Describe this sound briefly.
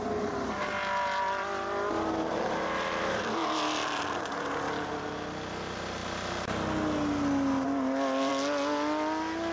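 Vintage race car engines accelerating and going past one after another, the engine note rising and falling as the cars speed up, slow for corners and pass.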